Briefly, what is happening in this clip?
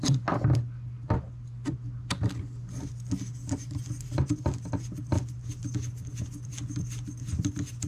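Small clicks and taps of a hex driver turning a screw into a carbon-fibre drone frame as it is handled, over a steady low hum.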